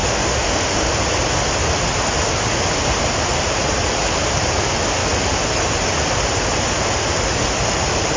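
Steady, even rushing noise, unchanging throughout, with no distinct strokes or knocks standing out.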